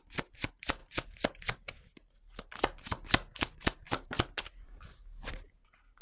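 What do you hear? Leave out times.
A deck of tarot cards being shuffled by hand.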